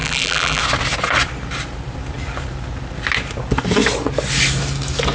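A sheet of letter-size copy paper being folded in half by hand and the crease pressed flat: soft rustling and sliding of paper, with two sharp clicks along the way.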